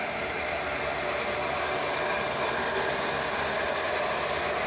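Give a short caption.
Multirotor drone (the FlyByCopters X8 Renegade) hovering, its motors and propellers giving a steady buzzing whir that shifts slightly in pitch as it holds and adjusts its position.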